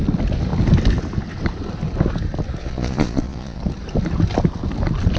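Mountain bike descending a dirt trail at speed: wind buffeting the mounted camera's microphone and tyres rumbling over the dirt, with the bike rattling and knocking sharply over bumps, most densely near the end.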